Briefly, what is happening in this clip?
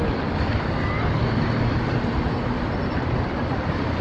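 Steady outdoor background rush and low rumble, like wind and distant traffic or surf.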